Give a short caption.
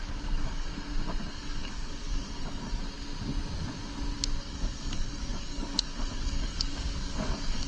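Wind buffeting the camera microphone over the rumble of mountain-bike tyres rolling on firm sand.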